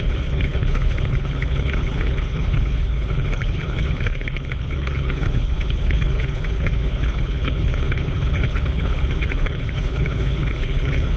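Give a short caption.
Helicopter in steady cruise flight, heard from inside the cabin: a continuous loud drone of rotor and engine, with several steady low hums under a rushing noise.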